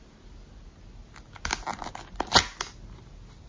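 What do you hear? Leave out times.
Slime squeezed, poked and stretched by hand, giving irregular short bursts of sticky crackling and tearing noise with quiet gaps between.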